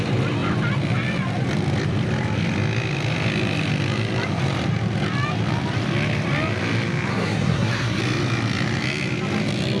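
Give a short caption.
Underbone motorcycles racing on a dirt track, their small engines revving up and down as they pass, over a steady din of voices.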